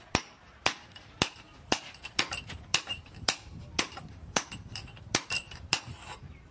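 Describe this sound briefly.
Hand hammer striking a steel bar.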